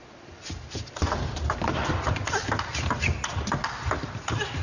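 Plastic table tennis ball struck back and forth in a rally. After a quiet first second it goes into a quick run of sharp clicks off the rackets and the table.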